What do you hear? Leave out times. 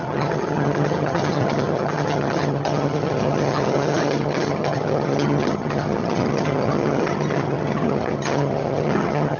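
Open passenger cars of a narrow-gauge mountain railway rolling along the track, with steady running noise and irregular clicks from the wheels over the rails.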